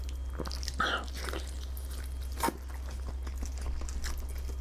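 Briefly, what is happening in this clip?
Close-miked biting and chewing of spicy braised honeycomb beef tripe in chili oil: irregular wet mouth smacks and squelches, over a steady low hum.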